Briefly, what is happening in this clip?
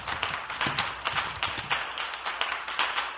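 Typing on a computer keyboard.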